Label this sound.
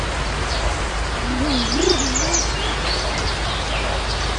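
drone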